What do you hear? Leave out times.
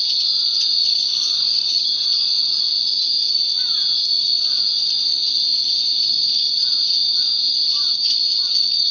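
Many metal wind bells (fūrin) tinkling and ringing irregularly in the breeze over a steady high drone of cicadas. Faint short chirps come and go.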